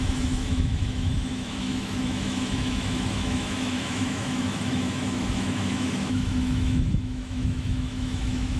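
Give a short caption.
LCAC air-cushion landing craft running its gas turbines: a loud, steady drone from its propellers and lift fans with a heavy low rumble underneath.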